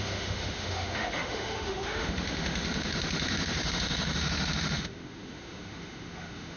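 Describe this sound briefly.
Road traffic going by, vehicles passing in loud swells with a low rumble, and people's voices now and then.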